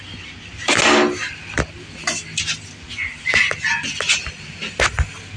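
Handling noise: a scatter of clicks, knocks and scrapes from hard objects moved close to the microphone, with one louder, longer scrape about half a second in.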